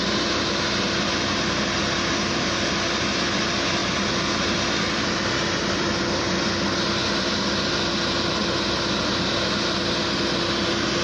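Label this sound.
fire engine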